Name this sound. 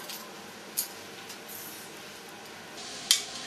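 kick scooter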